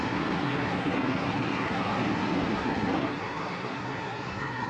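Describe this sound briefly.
Heavy diesel engine running steadily as a John Deere four-wheel-drive tractor works a chopped-corn silage pile.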